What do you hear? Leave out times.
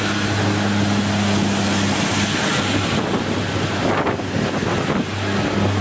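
Diesel train's engine running and revving.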